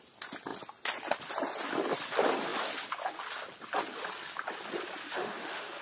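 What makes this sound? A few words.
water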